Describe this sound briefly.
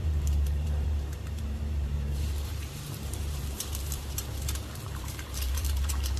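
Eggs frying in oil in a wok, with a sizzle and a spatula scraping and tapping against the pan.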